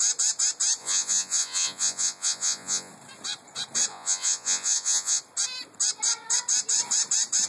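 Three-week-old zebra finch chick begging for food: a rapid, insistent run of short, high-pitched calls, about five a second, with a brief break about three seconds in.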